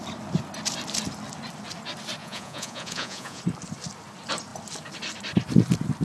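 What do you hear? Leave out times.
A dog panting.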